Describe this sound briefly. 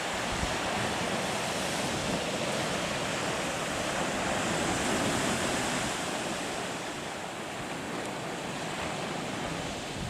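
Surf breaking on a beach, a steady rush with wind buffeting the microphone in low thumps now and then.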